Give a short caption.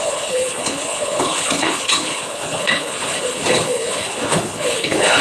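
Food sizzling in a pressure cooker on the stove.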